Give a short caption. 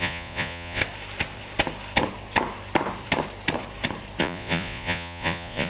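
A stone pounding fish heads inside a plastic bag on a wooden log chopping block.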